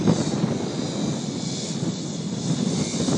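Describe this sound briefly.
Radio-controlled Funtana aerobatic model plane running with its motor and propeller as it flies a low pass and comes in to land.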